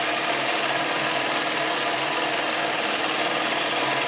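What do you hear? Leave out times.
Longarm quilting machine running steadily as it stitches continuously, guided freehand through free-motion quilting.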